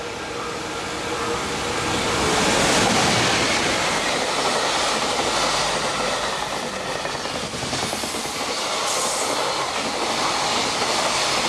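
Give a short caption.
An EF210 electric locomotive hauling a long container freight train passes at speed.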